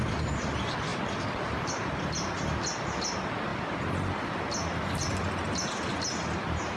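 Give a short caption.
Birds chirping in runs of short, high chips, with a few sharper, louder calls scattered through, over a steady background hiss.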